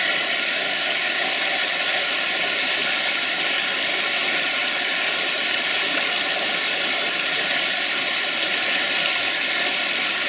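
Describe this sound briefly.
Multirotor drone's propellers running steadily in flight: an even whirring hiss with a faint, constant high hum.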